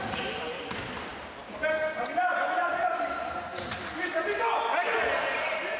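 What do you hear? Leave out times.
Live sound of an indoor basketball game on a hardwood court: a basketball bouncing and players' raised voices calling out, echoing in a large gym.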